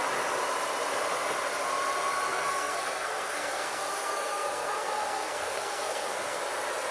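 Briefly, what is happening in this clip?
GBRF Class 66 diesel locomotive, a two-stroke EMD engine, running light and receding.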